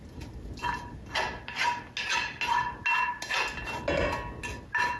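Wooden spoon scraping sautéed ramps out of a frying pan into a stainless steel mixing bowl: about a dozen quick knocks and scrapes of spoon and pan against metal, each leaving a brief metallic ring.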